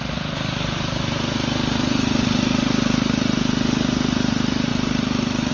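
Honda GXV160 single-cylinder engine on a gas-powered mini joint filler (a paver sand sweeper) running steadily, getting a little louder about two seconds in.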